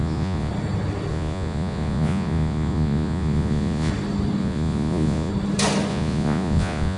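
Steady low hum inside an observation-wheel cabin, with scattered light clicks and knocks, the loudest one near the end.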